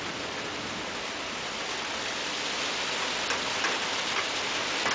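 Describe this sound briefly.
Heavy downpour: a steady hiss of rain that grows louder as it goes.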